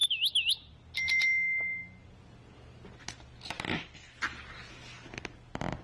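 Recorded bird chirps and tweets played by a children's sound book: quick looping whistles, then a longer steady whistle about a second in. Later comes the rustle and click of the book's page being turned, twice.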